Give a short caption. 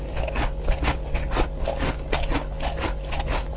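Close-miked crunching and chewing of powdery crushed ice eaten by the handful.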